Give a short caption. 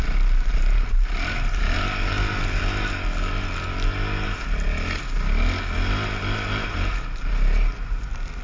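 Dirt bike engine running as it rides through deep snow, its revs rising and falling, over a steady deep rumble.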